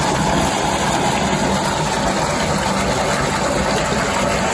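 Tubewell water pouring from its outlet pipe into a concrete tank: a steady splashing rush with a low rumble underneath.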